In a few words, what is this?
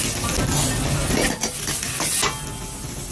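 wok stir-fry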